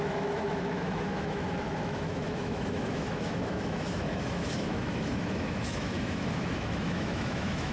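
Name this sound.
train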